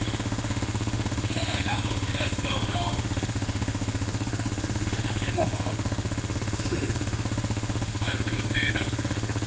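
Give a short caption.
Suzuki ATV engine running steadily as the quad wades through deep, muddy water.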